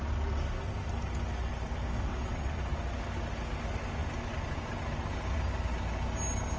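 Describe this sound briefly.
Steady low rumble of a running engine.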